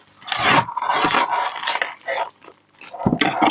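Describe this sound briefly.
Clear plastic bag crinkling and rustling in irregular bursts as it is pulled off a small speaker.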